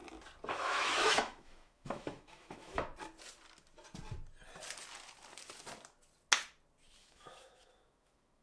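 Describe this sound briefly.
Wood rubbing, scraping and knocking as a piece of soaked tree bark and plywood press boards are handled.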